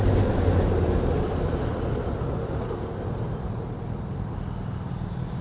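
Motorcycle on the move: engine running with wind noise, easing off and getting quieter as the bike slows over the first few seconds. A single sharp click comes just after the start.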